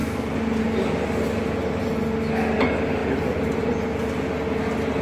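Risco RS 450 paddle meat mixer running: the drive motor and gearbox turn the paddle shafts with a steady hum and a held tone. A brief tap about two and a half seconds in.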